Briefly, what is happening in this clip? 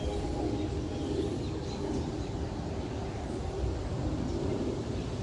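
Outdoor ambience at a woodland lake: a steady low rumble, with faint short bird chirps now and then.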